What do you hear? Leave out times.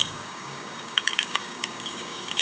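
Plastic LEGO bricks being handled and snapped together, with sharp, irregular clicks, some in quick clusters.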